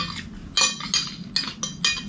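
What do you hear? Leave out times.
Metal forks and spoons clinking against ceramic plates as two people eat.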